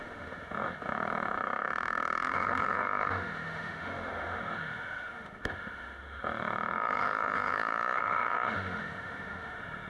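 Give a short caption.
Motocross bike engine heard from on the bike, revving up under throttle and dropping off again, over and over, as it is ridden around a dirt track.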